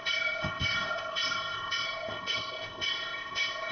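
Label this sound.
locomotive bell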